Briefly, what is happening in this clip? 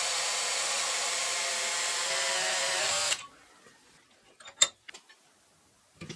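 A handheld electric power tool running with a steady motor whine over a hiss.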